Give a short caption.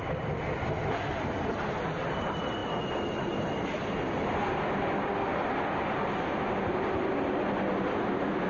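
Train rolling along the track: a steady, loud rumble and clatter of wheels on rail.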